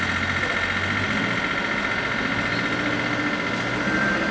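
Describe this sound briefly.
Electric suburban train running, heard from on board: a steady high whine over a low rumble.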